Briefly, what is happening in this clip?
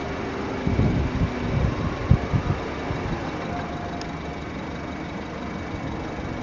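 Steady low rumble of a vehicle.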